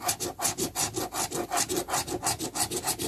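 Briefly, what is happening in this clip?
Scratch-off lottery ticket being scratched with a round scratcher disc: rapid back-and-forth scraping of the coating.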